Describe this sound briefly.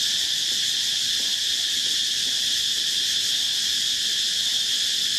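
Jungle insects in a really loud, unbroken chorus: several high, steady buzzing trills at different pitches layered into one constant drone.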